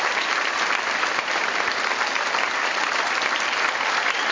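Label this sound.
audience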